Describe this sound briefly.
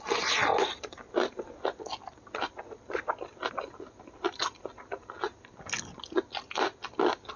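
Close-miked mukbang chewing: a person eating rice and side dishes by hand, with wet chewing and sharp crunching bites of raw lettuce and other fresh vegetables.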